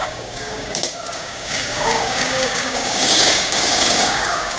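Airsoft gunfire: two sharp pops in quick succession about a second in. A short hissing rustle follows a little after the middle.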